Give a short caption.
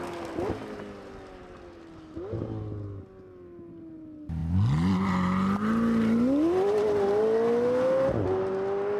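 McLaren 720S twin-turbo V8 through a valved titanium aftermarket exhaust with stock downpipes, accelerating hard through the gears. Its note climbs steadily in each gear and drops sharply at each quick upshift, many times over.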